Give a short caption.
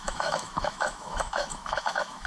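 Hooves of a pair of Clydesdale horses clip-clopping on a tarmac road as they pull a cart, a steady run of sharp, uneven hoof strikes.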